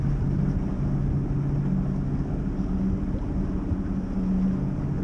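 Tohatsu outboard motor running with a steady hum as the skiff runs across open water, with wind buffeting the microphone.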